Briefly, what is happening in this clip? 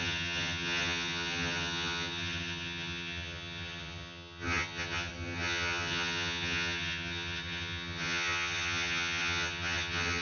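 Supermini motocross bike's engine at race pace, heard from onboard: revving up and down again and again as the rider shifts and rolls on and off the throttle, with brief cuts in the sound, and wind rushing over the microphone.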